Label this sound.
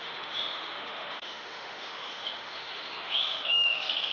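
songbird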